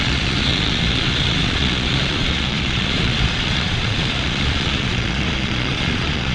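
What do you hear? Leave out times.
Car driving along a sand beach, heard through a camera mounted on the outside of the body: a steady rush of wind over the microphone with tyre and engine noise underneath.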